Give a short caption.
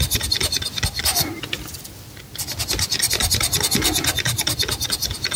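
A soft plastic condiment bottle squeezed over and over as a static grass applicator.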